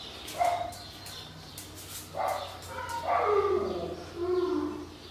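A dog barking in short bursts, with a longer call that falls in pitch about three seconds in.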